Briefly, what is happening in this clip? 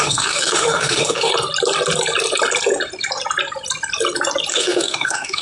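Water pouring from a small spillway waterfall into a koi pond, a continuous splashing patter.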